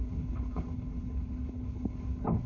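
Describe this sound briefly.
Fishing boat's engine idling with a low steady hum, under a few sharp knocks at uneven intervals.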